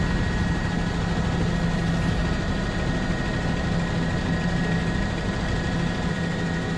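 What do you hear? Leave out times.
Helicopter turbine engine and rotor running steadily: a constant drone with a low hum and a high, level whine.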